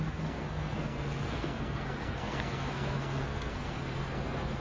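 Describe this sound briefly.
Powerboat engines running at speed: a steady drone under loud wind and water noise.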